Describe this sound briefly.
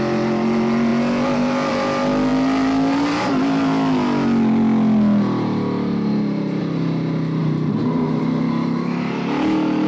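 NASCAR stock car's V8 engine heard from inside the cockpit at racing speed, very loud, its pitch climbing under acceleration and falling back again and again, with several sudden drops as the driver shifts or lifts for corners.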